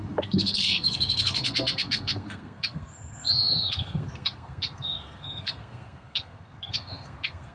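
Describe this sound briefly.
Birds chirping and singing: many short, high whistled calls.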